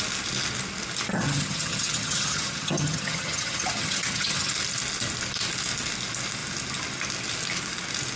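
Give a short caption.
Konda kavum batter deep-frying in hot oil in a small pan: a steady sizzle and crackle. A few sharp knocks of a utensil against the pan.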